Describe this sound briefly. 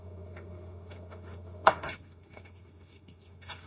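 Close-up eating sounds of fried rice-cake sticks: chewing with some crunch, and a few sharp clicks of a metal fork against the ceramic plate.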